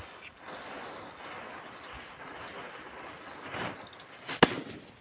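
Matchsticks flaring and hissing as the flame runs along a chain of matches, swelling briefly as a firecracker's fuse catches. Nearly four and a half seconds in, a small Diwali firecracker goes off with one sharp bang, followed by a softer thump.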